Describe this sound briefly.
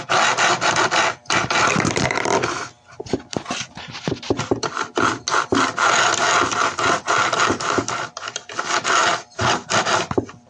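Quick back-and-forth rubbing and scraping strokes as the chassis of a flood-damaged Lionel 1065 toy train locomotive is worked by hand on the track, its motor having failed to run under power.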